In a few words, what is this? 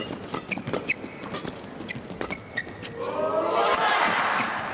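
badminton rally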